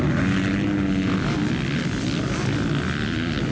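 Several motocross bikes' engines revving together in a loud, continuous drone, with pitch that rises and falls.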